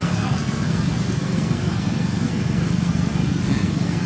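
Steady outdoor background of a low murmur of distant voices over a hum of vehicle traffic, after a split-second dropout right at the start.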